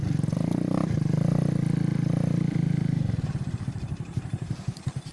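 Motorcycle engine running steadily with a low, even throb, louder for the first three seconds and then easing off as the throttle drops back.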